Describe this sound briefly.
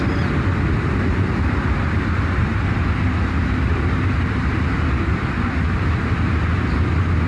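Steady outdoor background noise: a low, even rumble with a fainter hiss above it, with no distinct events.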